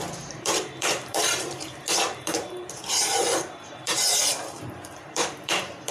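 Spatula stirring and scraping a thick masala paste around a nonstick kadhai, with repeated sharp taps of the spatula against the pan between the rasping strokes.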